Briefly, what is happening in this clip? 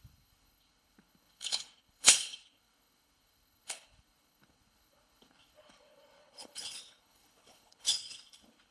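Glock pistol fired underwater: about six sharp cracks at irregular intervals.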